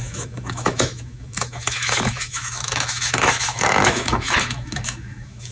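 A page of a hardcover book being turned by hand: faint paper rustling with a few sharp crinkles, loudest about three and a half to four and a half seconds in.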